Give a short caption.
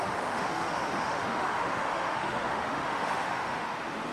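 Street traffic noise dominated by TTC transit vehicles: a TTC Orion VII diesel city bus runs and pulls through a turn.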